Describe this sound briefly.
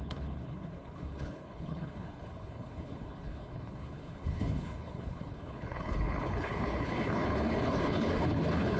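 Scania fire truck's diesel engine pulling out and accelerating away.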